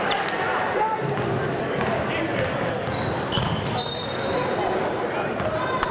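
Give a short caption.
Live basketball game on a hardwood gym floor: the ball bouncing as it is dribbled and players' shoes squeaking in short high chirps, over a steady background of crowd voices echoing in the gym.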